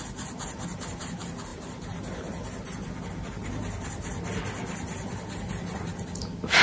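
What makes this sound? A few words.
coloured pencil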